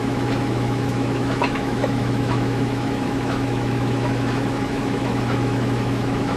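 N gauge model train running slowly on the track: a faint, steady hum with light ticks about twice a second.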